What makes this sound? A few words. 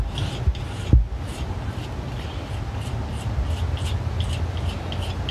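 palette knife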